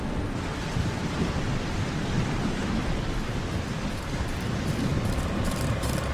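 Steady, even hiss of noise with a few faint crackles near the end.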